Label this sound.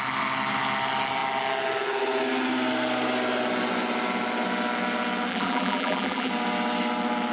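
ultralight aircraft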